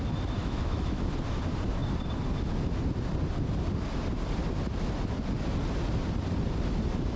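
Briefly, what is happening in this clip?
Steady road and wind noise from a car driving at speed, a continuous low rumble of tyres and engine with no distinct events.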